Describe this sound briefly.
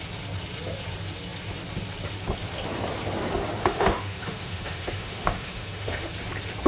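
Gloved hands dredging raw chicken wingettes in crispy fry breading on a plastic plate: scattered soft taps and crinkles over a steady hiss.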